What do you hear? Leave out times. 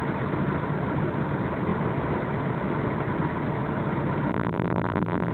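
Steady engine drone and tyre noise inside a vehicle's cab while it drives on a snow-covered motorway, with a constant low hum running under it.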